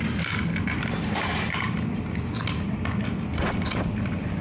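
Light clicks and rustles of a small kitten moving and nosing about on cardboard, with one louder bump about three and a half seconds in, over a steady low hum.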